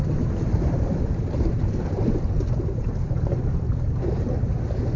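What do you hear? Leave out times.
Wind buffeting the microphone, with the sea washing against the rocks below.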